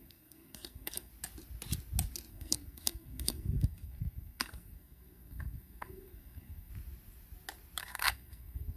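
Hard plastic toy fruit pieces clicking and tapping against each other as they are picked up and handled, with low thuds of handling close to the microphone. A short rasp comes about seven and a half seconds in.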